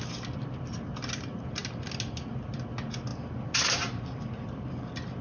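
Light clicks and taps of bacon-wrapped scallop skewers being handled and laid out on a pan, with one louder, brief clatter about three and a half seconds in, over a steady low hum.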